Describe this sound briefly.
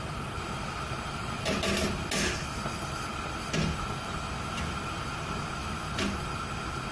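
Taro corms dropped by hand into a copper pot on a gas stove.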